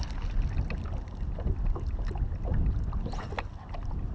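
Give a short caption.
Kayak paddle handling: water splashing and the paddle knocking against the plastic kayak, over a steady wind rumble on the microphone.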